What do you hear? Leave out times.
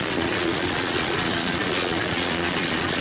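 Miniature steam locomotive on a 10¼-inch-gauge line approaching with its train.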